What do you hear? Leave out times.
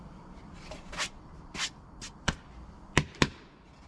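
A wooden pizza peel knocking against the oven mouth and a plywood table as a pizza is launched and the peel set down.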